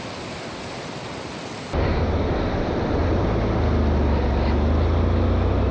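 Wind and road noise on the microphone of a moving motorcycle: a steady rush that abruptly turns into a heavy low wind rumble about one and a half seconds in.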